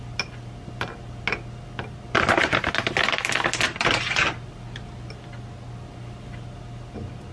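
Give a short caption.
Close-up sounds of a yogurt bowl being assembled: scattered light clicks and taps of toppings and a wooden spoon against a glass dessert bowl.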